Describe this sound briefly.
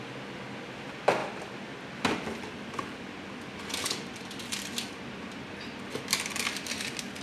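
Clicks, knocks and rattles of jars with plastic lids being handled and set down on a kitchen counter.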